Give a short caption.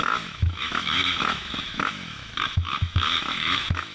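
Dirt bike engine being ridden, its revs rising and falling constantly, with clattering knocks from the bike over rough ground.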